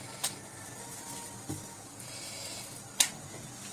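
Wooden rolling pin knocking against a wooden rolling board as a round of soft dough is rolled out: two sharp knocks about three seconds apart and a lighter one between them, over a low steady hiss.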